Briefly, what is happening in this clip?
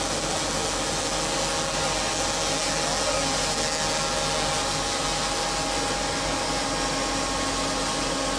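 Diesel engine and hydraulics of a large crane running steadily under load as counterweight ballast blocks are hoisted, a constant hum with several held tones. The pitch and loudness shift abruptly a few times.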